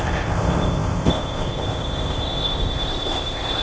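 A vehicle engine running steadily with road noise while on the move. A faint, thin, high steady tone joins about a second in.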